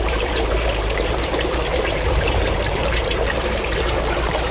Stream Katschberg 4
Bubbling stream in Katschberg, Austria